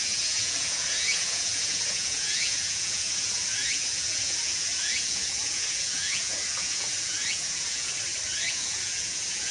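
A steady high-pitched insect drone, like a chorus of insects, with a short chirping call repeated about once every second and a bit.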